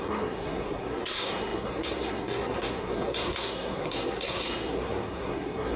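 A series of sharp metallic clanks and clinks, a few in quick succession, over a steady background rumble.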